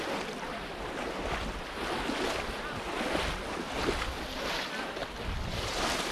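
Water splashing and sloshing as several people wade through shallow floodwater, plunging bamboo polo fish traps into it, with wind rumbling on the microphone.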